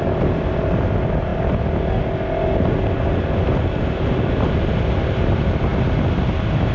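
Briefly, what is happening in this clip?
Steady running noise of a moving vehicle, a loud low rumble.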